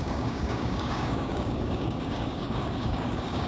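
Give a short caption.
Train running, a loud, steady noise.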